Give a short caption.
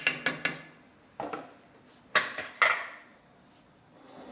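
Metal spoon clinking and scraping against a stainless steel pot as a herb stew is stirred, in several short bursts of clatter.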